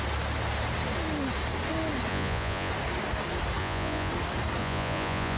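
Steady outdoor background hiss and low rumble, with a few faint, short falling calls now and then.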